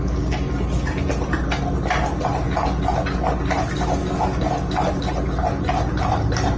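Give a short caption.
Pit bull-type dog licking and chewing a whole raw chicken.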